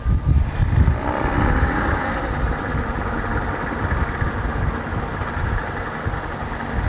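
Diesel suburban railcar set's engines running steadily at the platform, a low rumble with a rushing noise that swells in about a second in and then holds.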